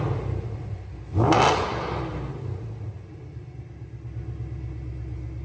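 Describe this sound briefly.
Ford Mustang Dark Horse's 5.0 L Coyote V8 idling through KOOKS headers, a full 3-inch exhaust and an AWE SwitchPath exhaust, a steady, deep note.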